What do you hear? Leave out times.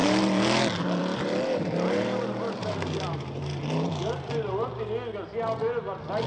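Off-road buggy engine revving hard and backing off again and again as it runs the dirt course.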